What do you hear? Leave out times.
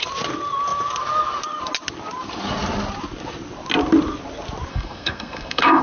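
Small fire of dry branches burning in a rusty metal barrel stove, crackling with a few sharp snaps.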